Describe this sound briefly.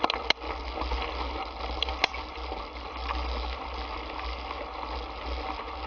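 Mountain bike ridden over a dry, stony dirt singletrack, heard from a handlebar-mounted camera: a steady wind rumble on the microphone over tyre noise, with frequent rattles and knocks as the bike goes over bumps.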